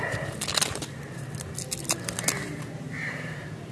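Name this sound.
candy wrapper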